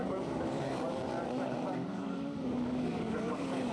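Grass-track racing sidecar outfits running hard around the circuit, a steady engine note that wavers slightly, with a commentator's voice over it.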